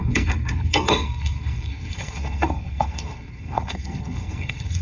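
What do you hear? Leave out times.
Irregular clicks and clinks of a hand tool and metal parts being worked around an electric dirt bike's gearbox and motor mounts, over a steady low hum.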